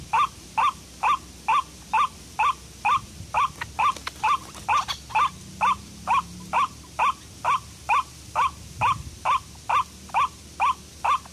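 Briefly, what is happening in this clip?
White-breasted waterhen (ruak-ruak) calling.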